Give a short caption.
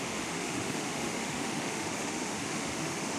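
A mountain stream rushing steadily over rocks.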